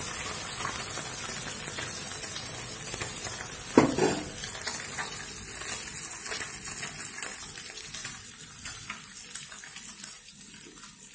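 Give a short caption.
An egg frying in a hot flat pan, sizzling and crackling steadily.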